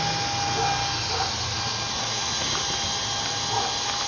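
Small electric fan running steadily in the outlet duct of a homemade downspout solar air heater, blowing warm air: an even airy hiss with a thin steady whine.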